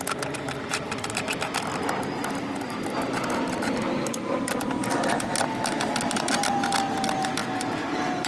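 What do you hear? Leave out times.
Rapid light metallic clicking and rattling of a 10 mm socket on an extension, spun by hand to run a throttle-body bolt down its threads, hand-tight before final tightening.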